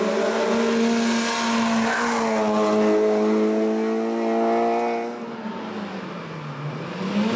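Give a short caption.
Citroën Saxo race car's engine at full throttle, revving up in a long rising pull.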